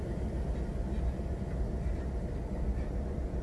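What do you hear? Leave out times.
Cab noise of a WDG-3A diesel locomotive under way: its 16-cylinder ALCO diesel engine drones steadily and low, mixed with the running of the wheels on the rails and a few faint ticks.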